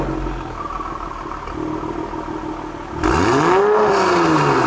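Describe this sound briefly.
Toyota GR Supra A90's 3.0-litre B58 turbocharged straight-six, through a catless downpipe and valved cat-back exhaust, idling and being free-revved over and over in short blips, each one rising sharply and falling back to idle.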